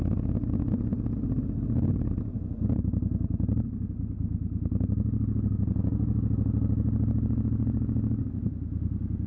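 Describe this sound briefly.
Triumph Scrambler 1200 XC's 1200 cc parallel-twin engine running at low, steady revs while the bike rolls slowly.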